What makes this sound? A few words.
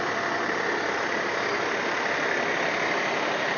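fire truck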